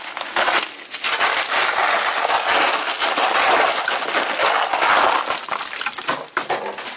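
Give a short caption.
A large heap of plastic-wrapped candies rustling and crinkling as the pieces are moved about, a dense crackle that goes on in long stretches with a few short breaks.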